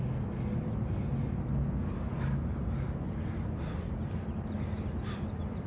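A man breathes hard in short, sharp breaths every second or two while doing bodyweight squats. Under the breathing is a steady low outdoor rumble.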